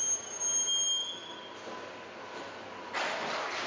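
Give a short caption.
Paris Métro line 5 train running in along a curved platform: a loud steady rumble with several short high-pitched wheel squeals.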